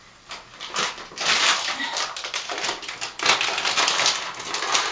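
Crinkling and rustling of a plastic bag being handled, a dense run of crackles starting about a second in.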